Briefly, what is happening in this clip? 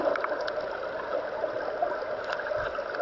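Underwater sound picked up through a camera's waterproof housing: a steady muffled hum.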